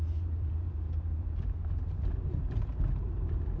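A steady, loud, low-pitched rumble with a few faint ticks over it.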